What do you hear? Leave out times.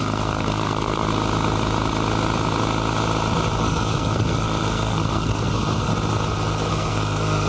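Kawasaki W800 Cafe's air-cooled, 360-degree-crank vertical-twin engine and exhaust, heard close up while riding at a steady pace.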